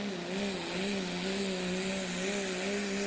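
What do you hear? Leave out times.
Turbocharged diesel pickup engine running at full throttle under heavy load while pulling a weight sled.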